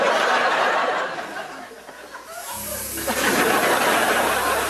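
Studio audience laughing. About two and a half seconds in, a low steady hum and a hiss come in, and the laughter swells again over them.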